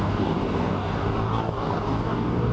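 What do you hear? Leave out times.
Yamaha Aerox scooter's single-cylinder engine and drivetrain running steadily at road speed, with wind noise on the microphone.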